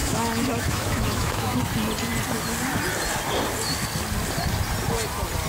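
A horse's hoofbeats going at a gallop across the cross-country course, with faint chatter from spectators behind them.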